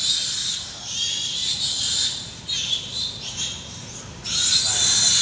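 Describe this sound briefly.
Piglets in farrowing crates squealing in repeated short, high-pitched bursts over a low rumble.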